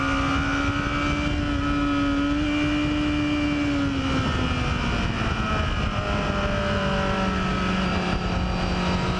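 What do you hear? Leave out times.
Honda CBR1000RR inline-four sport bike engine running hard at track speed, heard from onboard over a rush of wind. Its pitch rises and falls with the throttle.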